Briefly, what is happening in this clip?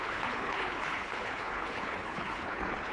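Audience applauding steadily, a dense patter of many hands clapping.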